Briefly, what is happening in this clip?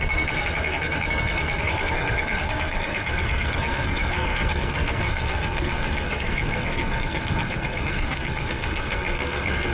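Motorbike running along a rough dirt track, its engine under wind rushing over the microphone.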